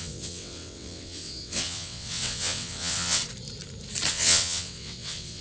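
Black plastic mulch film and corn leaves crinkling and rustling under a hand working at the base of a sweet corn plant to strip off its suckers: a string of short, irregular crackles.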